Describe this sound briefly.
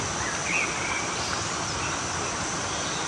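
Water sprinkling from a plastic watering can's rose onto leafy vegetables.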